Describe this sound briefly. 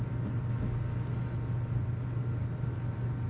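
Electric fan running steadily: a constant low hum with an even whir over it and a few faint clicks.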